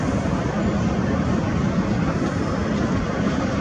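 Steady city street noise: a constant rush of traffic with no single vehicle rising or falling out of it.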